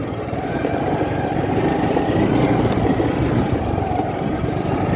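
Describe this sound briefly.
A motor vehicle's engine running steadily while moving along a dirt track, with a constant rumble and a few faint clicks.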